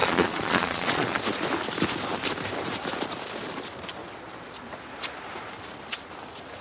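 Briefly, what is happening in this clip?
Footsteps crunching in snow: a loose run of short, sharp crunches that fade as the walkers move off.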